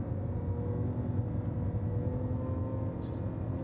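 Lamborghini Aventador LP700-4's 6.5-litre naturally aspirated V12 running on track, heard from inside the cabin, its note climbing slowly in pitch.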